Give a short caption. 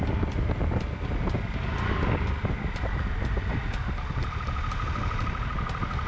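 Motorcycle running steadily at road speed, with a heavy, steady wind rumble over the microphone of the camera riding on the bike.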